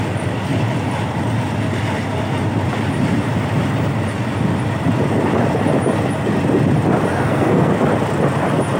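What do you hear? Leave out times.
Vietnam Railways diesel locomotive D13E-719 running, heard from aboard: a steady rumble of engine and wheels on the rails.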